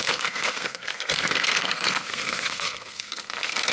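Cookie packaging being opened and handled: dense, irregular crinkling and rustling, with short pauses about one second and three seconds in.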